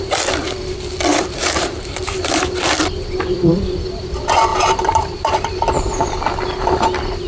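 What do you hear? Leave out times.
Bursts of rustling and crinkling handling noise in two spells, over a steady insect drone.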